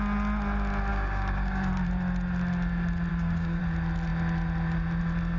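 Sport motorcycle engine running at a steady part-throttle on track, its note easing slightly lower with a small drop in pitch about one and a half seconds in. Wind noise over the onboard microphone.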